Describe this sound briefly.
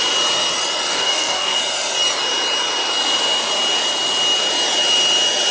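Battery-powered handheld blower running steadily at full speed, a loud rush of air with a steady high whine, its nozzle blowing into a wet Alaskan malamute's thick coat to dry it.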